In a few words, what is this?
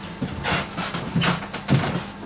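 breath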